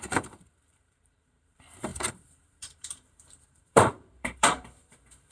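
Steel sockets and a socket extension bar clinking and knocking against each other as they are handled and swapped, in a few separate sharp metallic knocks.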